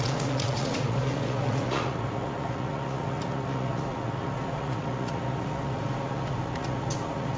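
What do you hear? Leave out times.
A steady low hum, with scattered light clicks and handling noises from gloved hands working with a piping bag and steel scissors.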